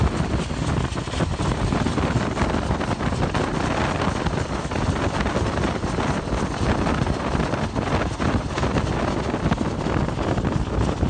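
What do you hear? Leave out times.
Steady wind rush on the microphone and road noise from a car driving at speed, pacing Union Pacific 844, a 4-8-4 steam locomotive, running alongside at speed.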